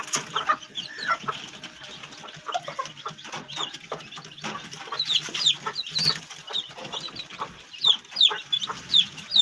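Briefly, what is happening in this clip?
Chickens, a white Polish hen and a white rooster, clucking in a steady stream of short, sharp calls.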